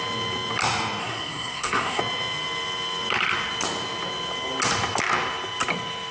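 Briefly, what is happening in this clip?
Automated sorting line running.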